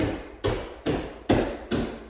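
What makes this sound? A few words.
floor impacts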